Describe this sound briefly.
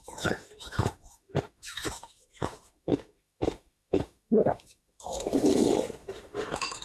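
Close-miked chewing and crunching of soft ice chunks.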